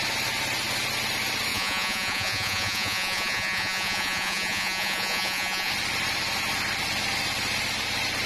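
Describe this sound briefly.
A 36-inch band sawmill running steadily, its blade ripping lengthwise through a wooden beam over a constant machine hum.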